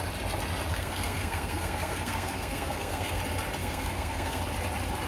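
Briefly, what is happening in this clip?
A steady low rumble with a hiss over it, no distinct event.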